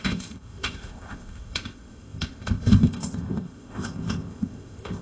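Small metal bolts and washers clicking and clinking as they are handled and a bolt is fitted, with scattered light knocks, the loudest about three seconds in.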